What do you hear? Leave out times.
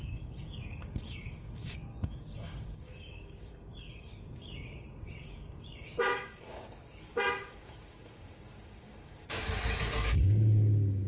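Two short beeps.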